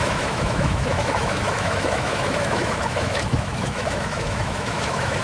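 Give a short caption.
Water rushing and splashing along a sailboat's hull as it sails, a steady hiss with small splashy ticks.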